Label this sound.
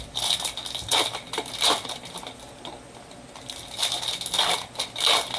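card pack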